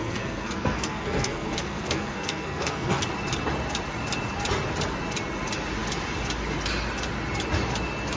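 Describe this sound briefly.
A bottling line running: a steady machine din with frequent clicks and clacks as plastic water bottles jostle along the conveyor.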